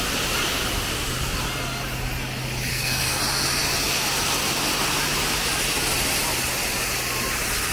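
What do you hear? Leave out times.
Small Baltic Sea waves washing onto a sandy beach.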